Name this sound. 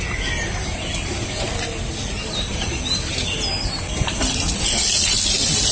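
water spray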